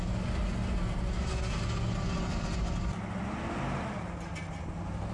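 ZIL-131 army truck's V8 petrol engine running as the truck drives over snow, heard from inside the cab. About three seconds in, the sound changes abruptly to a quieter, steadier engine hum.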